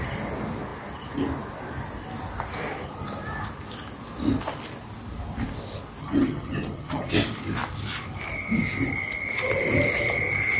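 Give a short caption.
Crickets chirring steadily at night, with scattered soft low sounds from cattle close by as they feed and move.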